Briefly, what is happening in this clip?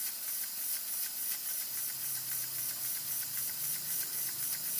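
Homemade scrap-built engine, a small steam-engine design driven by compressed air from a compressor, starting up: a few clicks.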